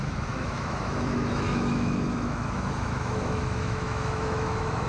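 Heavy truck's diesel engine running among roadway traffic noise: a loud, steady rumble.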